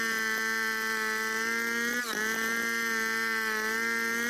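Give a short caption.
Large Stihl two-stroke chainsaw at high revs, ripping lengthwise through a log.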